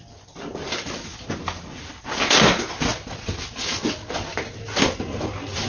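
Cardboard shipping box being opened: a knife slitting the packing tape and the tape strip being peeled off the cardboard, with scattered rustles and crackles. A loud sharp click comes about two seconds in and a smaller one about four and a half seconds in.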